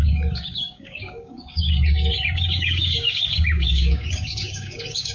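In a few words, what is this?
bulbul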